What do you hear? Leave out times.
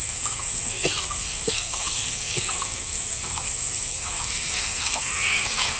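Outdoor orchard ambience: a steady high-pitched insect drone, with scattered short bird or fowl calls and small clicks.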